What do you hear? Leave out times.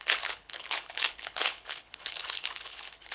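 Sheets of scrapbooking paper being unfolded and handled.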